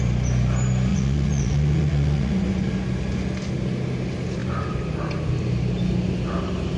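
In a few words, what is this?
traffic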